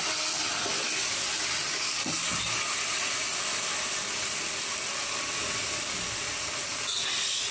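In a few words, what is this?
frying pan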